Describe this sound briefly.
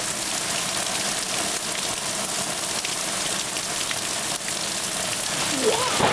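Heavy rain pouring steadily in a thunderstorm.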